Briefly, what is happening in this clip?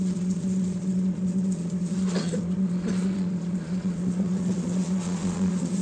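Steady electrical hum inside a trolleybus standing at a stop.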